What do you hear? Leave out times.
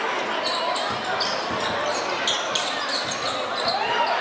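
Basketball being dribbled on a hardwood gym floor during a game, over steady crowd chatter.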